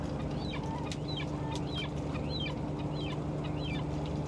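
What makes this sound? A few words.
gull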